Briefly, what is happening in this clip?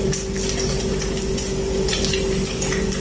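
Crisp toasted tortilla crackling as it is cut with a spatula and pulled apart, over a steady hum. The sound drops out briefly several times at edits.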